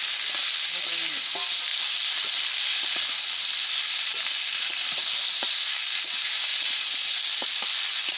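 Okra and potatoes sizzling steadily in hot oil in a metal kadai, while a flat metal spatula scrapes and ticks against the pan as they are stirred. There is a dull knock near the end.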